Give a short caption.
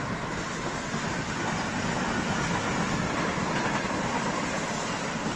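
An HGMU-30 diesel locomotive sounds a long horn blast as it passes at speed. The horn drops in pitch as the engine goes by, breaks off briefly.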